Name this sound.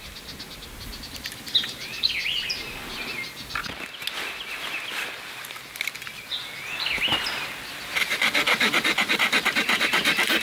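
sawing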